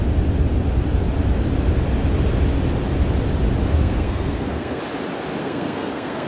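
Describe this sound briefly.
Wind rumbling on the microphone over a steady rush of sea water, aboard a moving ferry.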